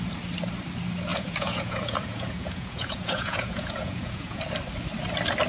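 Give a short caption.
Irregular light clicks and scrapes of a diecast front-load garbage truck model and its Curotto Can being handled and moved.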